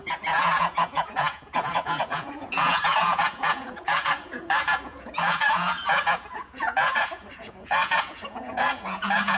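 Domestic geese honking over and over, about two short calls a second, in a farmyard flock of poultry.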